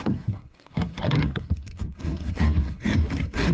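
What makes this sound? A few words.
saw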